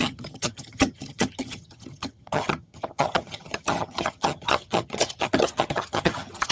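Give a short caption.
Hands squishing, poking and stretching slime, some of it packed with foam beads. The result is a dense, continuous run of crackling and popping clicks.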